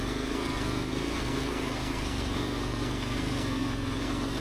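KTM 1090 Adventure R's V-twin engine running steadily as the bike rides a rough stony lane, over a constant rush of wind and tyre noise.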